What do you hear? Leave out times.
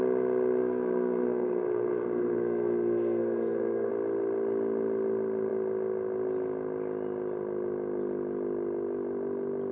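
Sentry 10V outdoor warning siren sounding its steady alert tone as it winds down, the pitch sliding slowly lower and the sound gradually fading.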